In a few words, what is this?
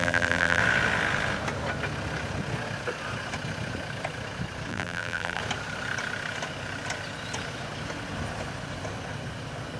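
car engine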